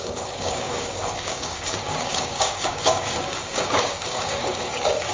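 Bathwater sloshing and splashing lightly as hands work shampoo into a wet cat's head and chin, with irregular small splashes and drips.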